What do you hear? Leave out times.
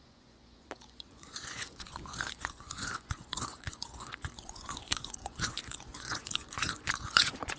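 Close-miked chewing of a soft, sticky Hadir dried jujube (date), with many small wet mouth clicks.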